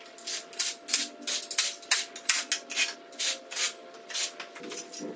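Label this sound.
hand tools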